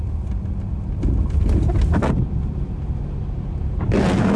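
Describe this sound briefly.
A car driving on a wet road at night, heard from inside the cabin as a steady low rumble of tyres and engine.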